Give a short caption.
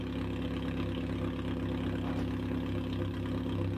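Chevrolet Beretta engine starting and idling with its muffler cut off, the exhaust running straight out of an open, torch-cut pipe.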